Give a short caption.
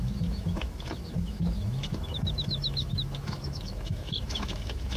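Eight-day-old Silver Laced Wyandotte chicks peeping, a busy run of short, high chirps in quick series, with scattered light taps.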